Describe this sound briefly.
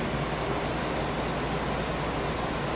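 Steady hiss and low hum of the air-handling inside a Newark AirTrain car standing at a station.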